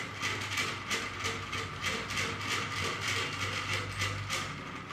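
Hand-cranked electromagnetic induction generator model being turned fast: its crank and gears rattle in rapid, regular clicks over a steady low hum, spinning the coil to induce current.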